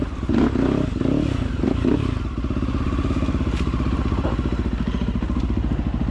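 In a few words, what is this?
motorcycle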